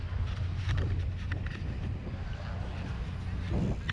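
Wind rumbling steadily on the microphone of a camera carried on a moving mountain bike, with a few light clicks and rattles from the bike rolling over a rough street.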